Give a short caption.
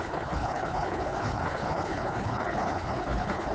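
Cassiopeia sleeper train (E26 series passenger cars) passing close by on the rails, with a rumble of wheels and a clickety-clack over the rail joints.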